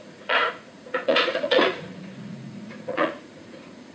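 Hinged wooden doors of a kamishibai stage being opened and handled: four or five short wooden knocks and clacks spread over a few seconds.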